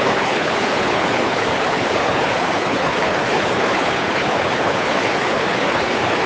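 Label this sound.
waterfall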